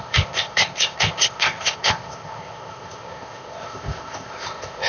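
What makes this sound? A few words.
engine hoist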